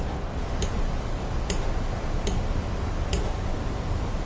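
Computer mouse clicking: single sharp clicks about one every 0.8 seconds as control points are selected one by one, over faint background hiss.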